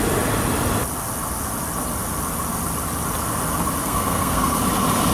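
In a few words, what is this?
passenger train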